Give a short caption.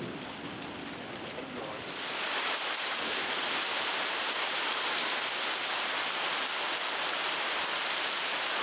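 Heavy thunderstorm downpour.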